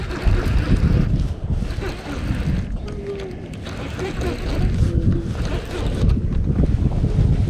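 Wind buffeting the microphone in an uneven low rumble that swells and dips.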